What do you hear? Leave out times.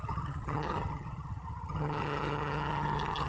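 Honda Activa 3G scooter's 110 cc single-cylinder engine running under throttle as the scooter pulls up out of a rocky stream bed.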